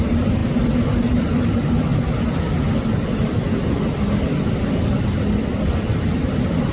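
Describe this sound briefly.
Steady low rumbling background noise outdoors.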